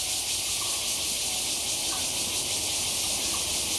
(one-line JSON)
{"title": "Fuyang Eco Park, 大安區台北市 - in the park", "date": "2015-07-17 07:30:00", "description": "Many elderly people doing exercise in the park, Bird calls, Cicadas cry, Traffic Sound\nZoom H2n MS+XY", "latitude": "25.02", "longitude": "121.56", "altitude": "35", "timezone": "Asia/Taipei"}